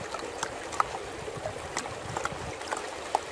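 A black plastic gold pan being worked under river water: a steady trickling, swishing wash with scattered small irregular clicks of gravel shifting in the pan as the material is washed down toward the gold.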